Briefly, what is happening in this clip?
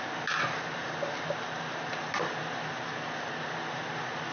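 A serving spoon clinking and scraping against cookware as curry is dished out.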